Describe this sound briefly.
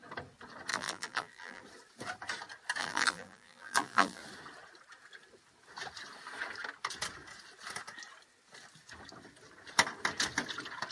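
Irregular knocks, clatter and rustling as a trapped beaver is hauled from the river through brush into an aluminium boat.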